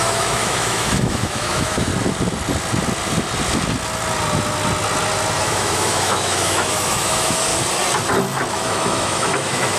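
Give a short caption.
Liebherr R 926 crawler excavator's diesel engine and hydraulics running steadily under load, with a whine that rises and falls as the boom and bucket move.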